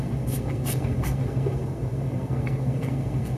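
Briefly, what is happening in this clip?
A cat eating: faint, irregular small clicks and ticks of chewing and mouth sounds, over a faint steady low hum.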